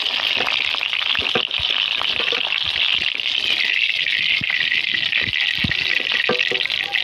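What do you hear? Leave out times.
Katla fish pieces sizzling steadily in hot mustard oil in a kadai, a dense frying hiss with fine crackling.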